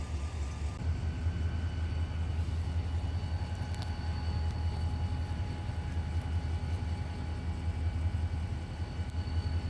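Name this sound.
engine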